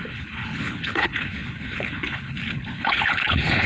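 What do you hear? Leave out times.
Water sloshing and splashing, with scattered small knocks and clicks of handling.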